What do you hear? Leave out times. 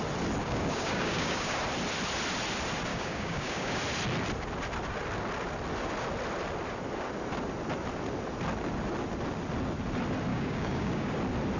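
Loud wind buffeting the microphone of a motorcycle riding at highway speed, mixed with the rush of the ride.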